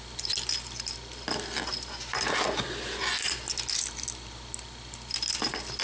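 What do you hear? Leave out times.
Irregular small metallic clicks and clinks from handling a euro-profile lock cylinder as a shim is worked in around its plug.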